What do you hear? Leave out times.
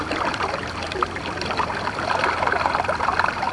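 Water lapping and splashing against the aluminium hull of a small jon boat under way, with the steady low hum of its electric trolling motor.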